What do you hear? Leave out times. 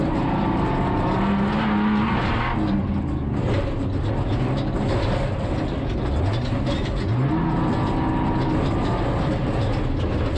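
Prerunner truck's engine pulling hard at speed on a dirt road, heard from inside the cab along with tyre and road noise and scattered rattles.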